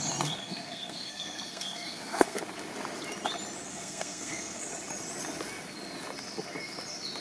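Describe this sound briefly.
Songbirds singing over faint outdoor ambience.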